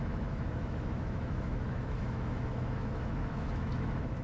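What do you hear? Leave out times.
Heavy truck's diesel engine running under way on the highway, with steady road noise.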